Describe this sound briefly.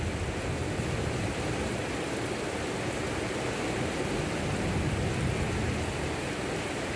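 Steady rain falling on a concrete road and roadside grass.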